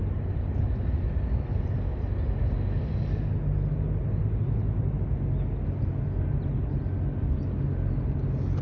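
Steady low rumble of a car ferry under way, its engine drone mixed with wind noise.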